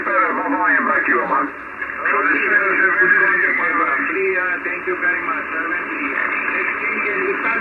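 Single-sideband amateur radio voices from a communications receiver on the 20-metre band: several stations calling over one another in a pile-up. The sound is thin and cut off above the treble by the receiver's filter.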